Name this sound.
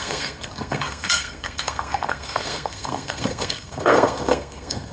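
plate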